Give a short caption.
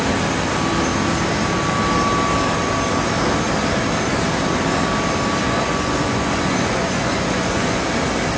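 TCM horizontal hydraulic baler running with a steady mechanical hum.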